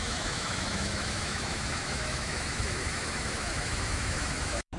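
Fountain water splashing steadily into a stone pool, a constant hiss-like rush that cuts off suddenly near the end.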